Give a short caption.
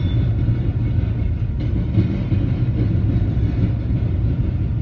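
Empty coal hopper cars of a freight train rolling past, a steady low rumble of steel wheels on rail with a few faint clicks.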